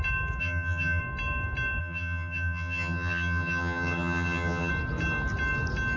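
Railroad crossing warning bell starting up and ringing at about two and a half strikes a second, signalling that the crossing has activated for an approaching train. A low rumble sits underneath.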